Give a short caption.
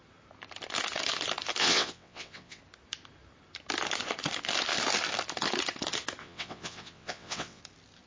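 Crinkling of a sealed protein bar's metallised plastic wrapper as it is picked up and turned over in the hands.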